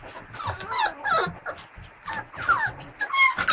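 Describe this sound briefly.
Five-week-old puppies whining and yipping as they play.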